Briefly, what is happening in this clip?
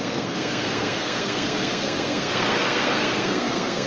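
Steady, even hiss with no distinct events.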